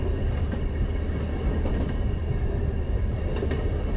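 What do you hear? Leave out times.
Railroad motorcar (track speeder) running along the rails with a loud, steady rumble and hum. Now and then a sharp click comes as the wheels cross rail joints.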